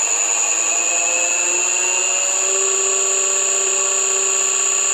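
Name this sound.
hydraulic pump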